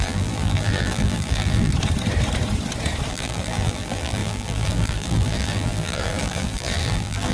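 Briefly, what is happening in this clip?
Wind buffeting the microphone of a moving rider, a steady low rumble.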